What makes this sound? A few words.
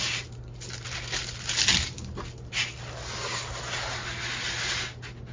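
plastic film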